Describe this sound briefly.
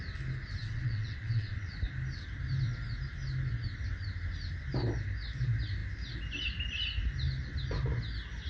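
Birds chirping in a quick, steady run of short falling notes over a faint steady hum and a low rumble.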